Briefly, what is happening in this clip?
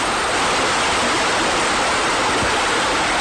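Steady rush of falling, splashing water from pool water features pouring into the pool.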